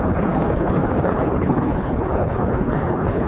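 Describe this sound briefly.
Loud, steady wind rumble on the microphone of a camera moving along a road.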